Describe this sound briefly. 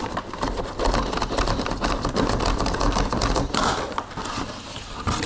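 Cardboard packaging insert being worked loose and pulled free: irregular scraping, rustling and crackling of cardboard with small knocks.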